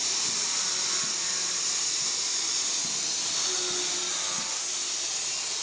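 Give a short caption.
Spindle of a Blue Elephant ELE1325ATC CNC router running with a steady whine as it cuts lock holes in a wooden door panel.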